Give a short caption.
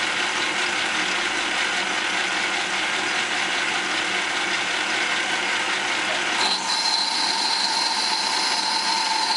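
Kunaver "700" metal lathe from 1941–42, belt-driven by its small electric motor, running steadily with its gears whirring.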